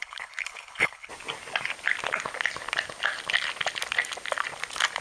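A dog chewing a small piece of pear: a run of short, irregular wet crunches and mouth clicks, several a second.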